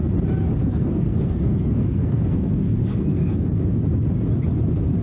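Boeing 737 airliner on its takeoff roll, heard from inside the cabin: jet engines at takeoff thrust and wheels rumbling on the runway as one loud, steady low rumble.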